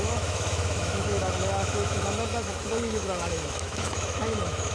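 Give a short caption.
Motorcycle engine running at a steady cruise while riding, a low even drone. A voice talks faintly over it.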